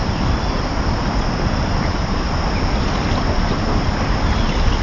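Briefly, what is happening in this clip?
Steady low rumble of wind on the microphone and flowing river water.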